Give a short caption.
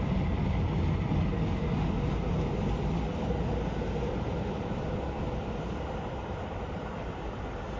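Tyne & Wear Metrocar electric train running alongside the platform, a steady rumble with a humming motor tone.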